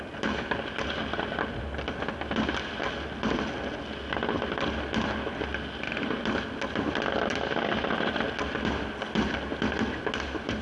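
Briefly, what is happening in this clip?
Many fireworks going off at once: a continuous barrage of sharp bangs and crackling, with aerial shells bursting in the sky.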